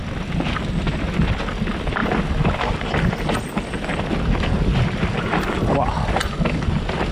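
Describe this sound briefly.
Mountain bike descending a dirt forest trail, heard from a helmet camera: wind rushing over the microphone and tyres rolling over dirt and roots, with frequent short rattles and knocks from the bike.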